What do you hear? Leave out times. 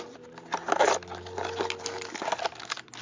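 Foil wrapper of a trading-card pack crinkling and tearing as it is handled and opened, in irregular bursts of crackle.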